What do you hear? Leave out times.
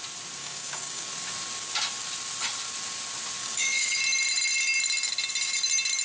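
Beef burger patties and sliced onions sizzling on the hot steel of a Blackstone flat-top griddle, with metal spatulas scraping and clicking on the steel.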